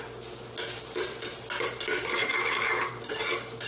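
A metal spoon stirring food frying in an open pressure cooker, with a faint sizzle underneath. Several separate scrapes and knocks of the spoon against the pot are spread through the stirring.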